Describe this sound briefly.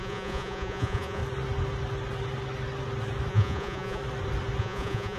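Steady mechanical hum with a constant mid-pitched tone over a low drone, unchanging in level.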